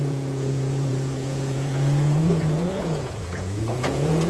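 Mercury outboard jet motor running under power: its pitch holds steady, rises about halfway through, dips sharply, then climbs again to a higher rev.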